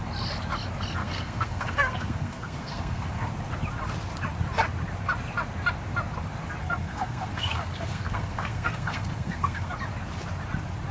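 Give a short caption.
A large flock of 35-day-old broiler chickens clucking and calling continuously, many short calls overlapping.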